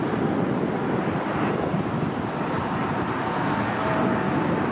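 Boeing 777-300 twin-jet climbing out after take-off, its engines heard from the ground as a steady, even rush of jet noise with a faint hum in it.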